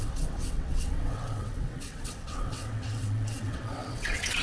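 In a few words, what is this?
razor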